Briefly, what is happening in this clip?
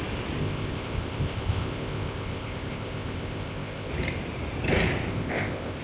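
Wind noise on the microphone, a steady low hiss.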